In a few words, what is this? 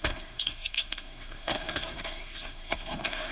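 ink pad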